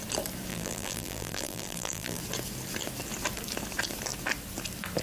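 A person chewing a mouthful of toasted club sandwich with lettuce, close to the microphone: soft irregular crunches and wet mouth clicks, with one louder click near the end.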